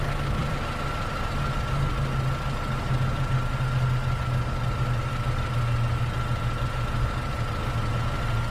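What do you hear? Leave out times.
Mini One R50's 1.6-litre four-cylinder petrol engine idling steadily, heard close up under the open bonnet, with a thin steady high whine running through it.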